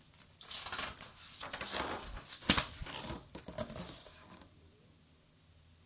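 A page of a large-format art book being turned by hand: paper rustling for about four seconds, with one sharp snap of the page about halfway through.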